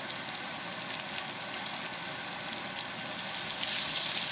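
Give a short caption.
Sliced onion and minced garlic sizzling as they stir-fry in a frying pan.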